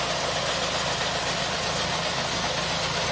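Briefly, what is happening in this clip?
Mini tracked rice combine harvester at work.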